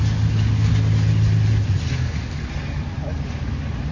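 A motor vehicle engine humming steadily over the hiss of tyres on a wet road; the hum weakens about halfway through.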